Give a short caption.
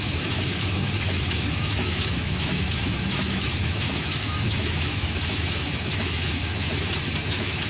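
Chinese Zhongye sheet-fed offset press running a print job.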